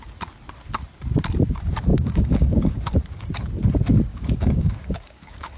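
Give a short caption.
A horse's hooves clip-clopping at a walk on a gravel track.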